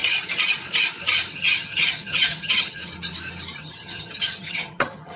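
Wire whisk beating a thin yogurt and gram-flour (besan) batter in a pan, its wires swishing through the liquid and clicking against the pan about three times a second, softer toward the end. One sharp tap near the end.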